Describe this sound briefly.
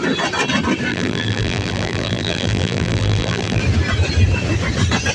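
Freight cars of a passing freight train rolling by close up: a steady rumble of steel wheels on the rails, with clanks as the wheels cross the rail joints.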